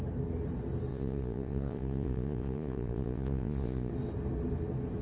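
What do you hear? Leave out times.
Turboprop airliner's engine and six-blade propeller running steadily, heard from inside the cabin: a constant drone with several held low tones.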